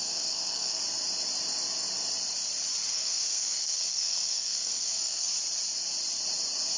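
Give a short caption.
Bandsaw blade cutting through a rosewood blank, a steady high hiss.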